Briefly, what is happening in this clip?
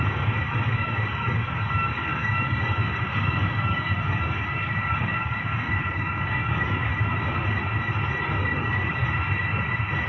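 Passenger train coach rolling slowly into the station, heard from its open doorway: a steady low rumble of the running train with a steady high-pitched squeal held over it.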